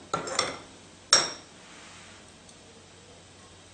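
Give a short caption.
Metal spoon clinking against a ceramic bowl while scooping an oil-and-spice marinade.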